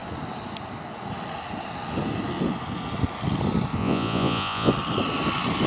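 Radio-controlled B-26 Marauder model's twin propellers droning on landing approach, growing steadily louder as the plane comes in low toward the listener.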